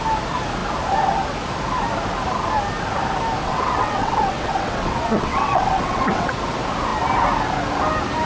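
A flock of sandhill cranes calling overhead: many overlapping rolling, rattling calls from a distance, with a few louder short sounds about two thirds of the way through.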